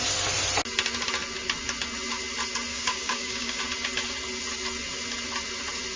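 Potato filling sizzling in hot oil in a nonstick kadai while a wooden spatula stirs and mashes it, with frequent light clicks and scrapes of the spatula against the pan.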